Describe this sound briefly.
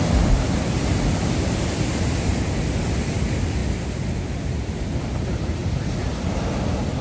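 Large ocean surf breaking against and beneath a pier: a steady, heavy low rumble of waves with wind buffeting the microphone.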